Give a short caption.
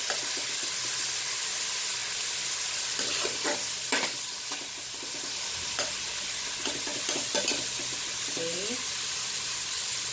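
Prawns frying in butter with garlic and onion in an aluminium pot: a steady sizzle.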